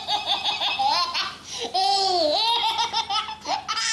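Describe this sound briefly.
Baby belly-laughing.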